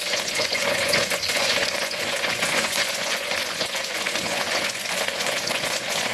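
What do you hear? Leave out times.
Hot oil crackling and sizzling in a wok as mushroom-stem balls deep-fry.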